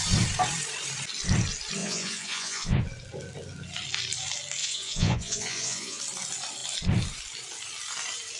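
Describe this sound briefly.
Chicken pieces sizzling in hot oil in a heavy pan as they are stir-fried, a steady hiss.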